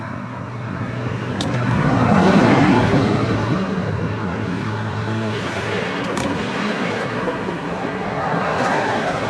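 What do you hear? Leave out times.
Road traffic going by: several vehicles pass in turn, each a rising and fading rush of noise.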